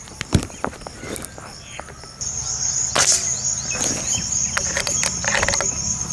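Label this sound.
air rifle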